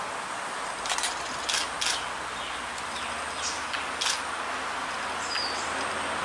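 Outdoor creekside ambience: a steady background hiss with a handful of short, sharp clicks scattered through it and a couple of brief, high bird chirps.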